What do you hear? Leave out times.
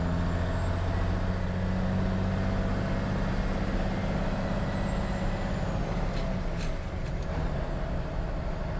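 Diesel engine of a 1987 International Paystar dump truck pulling the truck down the road, heard from inside the cab.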